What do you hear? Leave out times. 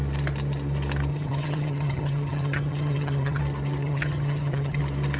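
Ice cubes tipped from a stainless steel ice scoop, clinking and rattling into a plastic cup of drink in many small clicks, over a steady low machine hum.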